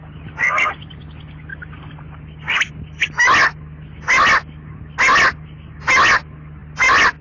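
Female quail calling: a string of loud, rough calls, the last five evenly spaced about one a second, over a steady low hum. The sound cuts off suddenly near the end.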